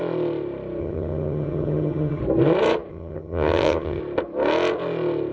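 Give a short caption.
2024 Ford Mustang GT's 5.0 L Coyote V8 through a Corsa Extreme active cat-back exhaust with a double X-pipe, fast-idling steadily on a cold start.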